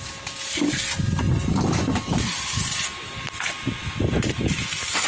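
Wind buffeting the microphone in irregular gusts, with a few faint clicks.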